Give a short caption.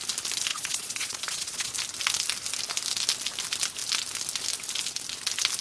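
Rain: a steady, dense patter and crackle of drops hitting a surface.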